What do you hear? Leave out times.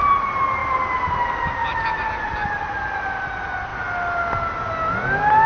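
Emergency vehicle siren in a slow wail.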